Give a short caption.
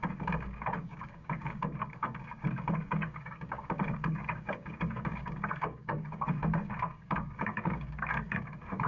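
Water rushing and splashing along the hull of a one-man outrigger canoe (OC1) being paddled, picked up by a camera fixed on the hull, in an uneven, choppy wash.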